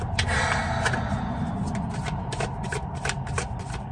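Tarot deck being shuffled by hand: a string of short clicks and soft slides of card against card.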